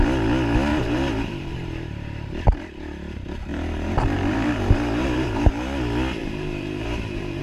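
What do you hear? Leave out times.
Off-road motorcycle engine revving up and down as it is ridden hard over a rough dirt trail, with knocks and clatter from the bike over bumps.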